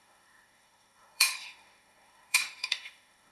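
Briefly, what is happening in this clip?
Metal spoon clinking against ceramic dishes while melted butter sauce is spooned from a bowl.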